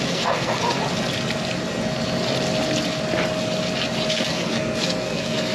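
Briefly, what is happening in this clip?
Water from a garden hose running into a soil-filled planter barrel, a steady faint splashing hiss, with a steady faint hum underneath.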